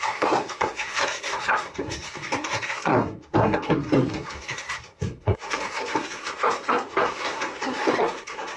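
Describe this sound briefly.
A long-handled cleaning tool scrubbing and scraping over wet ceramic floor tiles in irregular short strokes.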